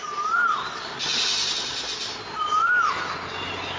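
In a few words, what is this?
bird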